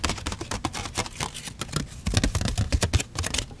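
Fingers tapping on the foil wrapper of a chocolate sweet held close to the microphone: a rapid, irregular run of small crisp taps, with a few soft low thuds about halfway through.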